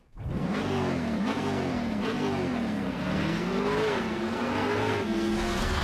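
A motorcycle engine revving in a string of quick blips, its pitch rising and falling over a low rumble, then holding a steadier, louder note near the end.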